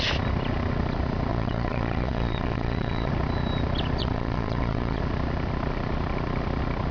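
Distant IMT 539 tractor's diesel engine running steadily while pulling a harrow, a low even drone. A few short bird chirps about two and a half to four seconds in.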